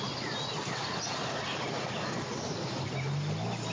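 Sea-Doo personal watercraft's engine and jet pump running as it is driven up onto its trailer, the engine note getting louder about three seconds in. Birds chirp a few times.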